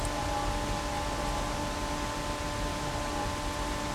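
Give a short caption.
Steady machine hum with several fixed tones over an even hiss, like a fan or air-conditioning unit running; it stays unchanged throughout.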